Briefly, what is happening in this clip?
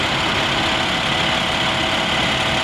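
Crane truck's MaxxForce 10 diesel engine running while the crane's hydraulics work the boom.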